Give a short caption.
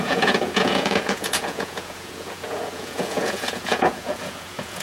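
A paint-coated latex balloon being handled and pressed onto a stretched canvas: soft rubbery rustling with scattered clicks and taps.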